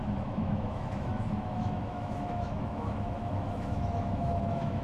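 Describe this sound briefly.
Tram running on its rails, heard from on board.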